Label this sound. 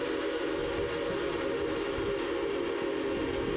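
steam whistle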